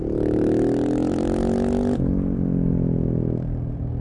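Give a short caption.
KTM 690 SMC's single-cylinder engine through an Akrapovic full exhaust, riding on the road. The engine note climbs under throttle several times and drops back at each gear change or when the throttle is eased off.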